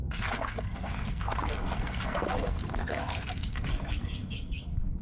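Shallow water splashing and trickling as a cod is put back into the river, in irregular bursts, with a bird chirping a few times near the end.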